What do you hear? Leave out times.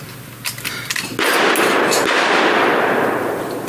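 Shotgun shots at clay targets.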